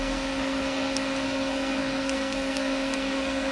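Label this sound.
power supply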